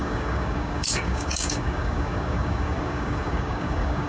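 Cotton fabric rustling as it is bunched and pinned by hand, with a few short crisp rustles about a second in and again half a second later, over a faint low room hum.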